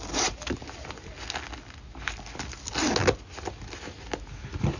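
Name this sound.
wallet handling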